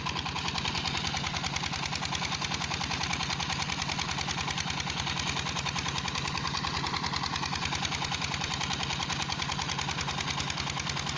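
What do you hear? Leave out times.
Small stationary diesel engine driving a tube-well water pump, running steadily at a fast, even chug.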